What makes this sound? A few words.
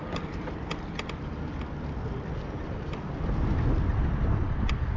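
wind noise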